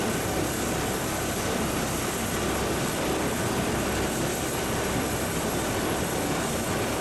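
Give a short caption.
MD902 Explorer helicopter running on the ground with its main rotor turning: a steady rush of rotor and twin Pratt & Whitney 206E turboshaft engines, with a thin, high turbine whine held at one pitch.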